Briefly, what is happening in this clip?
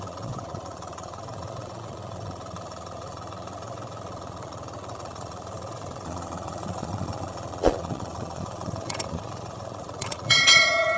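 Steady low engine drone.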